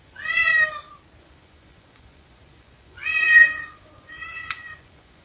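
Domestic cat meowing three times, each meow short and with a clear pitch, with a faint click during the last one.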